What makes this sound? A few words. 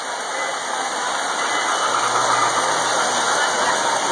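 model train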